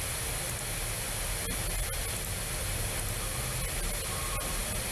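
Steady hiss of microphone background noise, with a few faint mouse clicks about two seconds in and again near the end.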